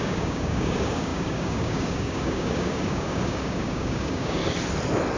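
Steady rushing of flowing water, an even hiss and rumble, with some wind buffeting the microphone.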